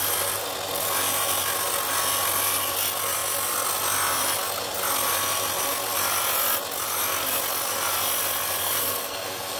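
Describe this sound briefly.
Bench sander's motor running with a steady hum while a dense dark-wood ring with a brass centre is ground against the abrasive disc. The grinding rasp swells and eases as the ring is pressed on and turned, taking the excess wood off its outside.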